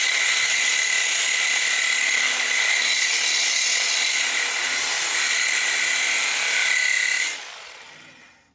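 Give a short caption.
DeWalt reciprocating saw with a metal-cutting blade sawing through a steel exhaust pipe to cut off the muffler.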